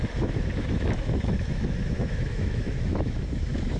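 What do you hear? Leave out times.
Steady wind noise buffeting the microphone of a mountain bike's onboard camera as the bike rolls fast down a dirt trail, with the knobby tyres rumbling over the dirt underneath.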